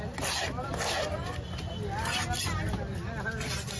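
A large knife rasping across a fish on a wooden chopping block in three short strokes, about half a second, a second and two and a half seconds in, over people talking and a steady low engine rumble.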